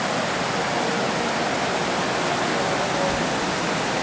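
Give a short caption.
Steady, even rush of flowing water, a constant hiss with no breaks.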